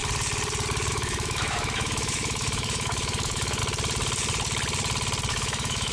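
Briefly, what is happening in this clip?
Small engine-style motor of a miniature belt-driven sugarcane juicer running steadily as cane is fed through the rollers.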